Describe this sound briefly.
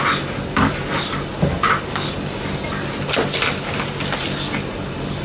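Kitchen knife cutting and scraping cooked lamb-head meat off the bone on a wooden cutting board, with hands pulling the meat apart. Several sharp knocks of the blade and bone against the board stand out.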